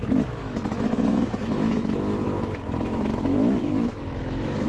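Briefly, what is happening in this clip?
Dirt bike engine revving up and down again and again, its pitch rising and falling with the throttle, with short drops in between.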